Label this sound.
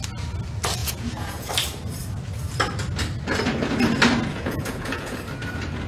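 footsteps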